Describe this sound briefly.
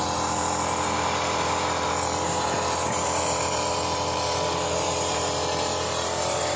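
Toyota Innova engine running steadily with a constant whine while carbon cleaner is fed into its intake.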